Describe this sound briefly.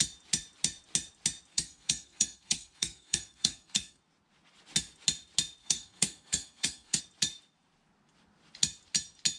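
Rapid metal-on-metal tapping on a Yard-Man MTD snowblower's stripped auger gear and gearbox, driving them along the rust-seized auger shaft.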